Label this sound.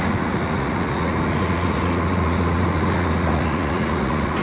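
machine hum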